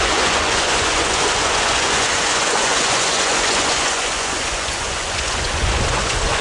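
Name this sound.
ocean waves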